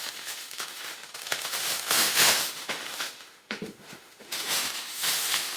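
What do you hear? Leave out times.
Plastic packaging crinkling and rustling in irregular bursts: a plastic poly mailer bag and plastic-wrapped items being handled and packed.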